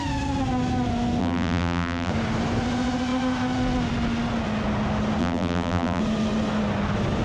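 FPV quadcopter's brushless motors and propellers whining, heard through the drone's onboard camera. The pitch wavers up and down with throttle over a rush of wind noise, and dips then climbs again near the end.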